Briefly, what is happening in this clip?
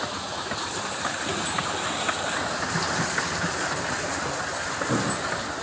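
Bullock-driven Persian wheel turning over a well: a steady rush of water spilling from its bucket chain into the trough, with light clanks and rattles from the chain and gearing.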